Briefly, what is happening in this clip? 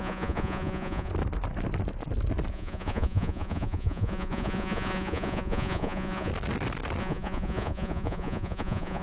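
Wind buffeting the microphone of a camera mounted at the window of a moving Mazda RX-8, over the car's road noise.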